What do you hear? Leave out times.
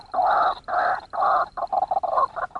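White-breasted waterhen calling.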